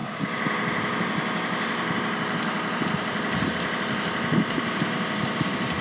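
A motor running steadily, a constant mechanical hum.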